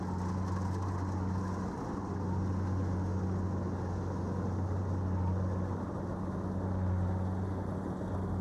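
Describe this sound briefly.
Kubota DC-70 Plus combine harvester's diesel engine and threshing machinery running steadily at work.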